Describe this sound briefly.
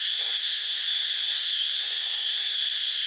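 Steady, high-pitched drone of an insect chorus, unchanging throughout.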